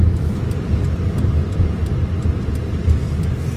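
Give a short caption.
A steady low engine rumble with travel noise, heard from inside a moving vehicle.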